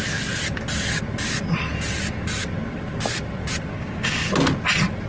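Aerosol spray sunscreen hissing from a can, one longer spray followed by a run of short spurts, over a steady low hum in the vehicle's cabin. A brief louder sound comes near the end.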